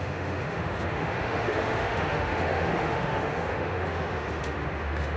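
Passing road traffic: a steady rumble that swells gently and eases again over a few seconds.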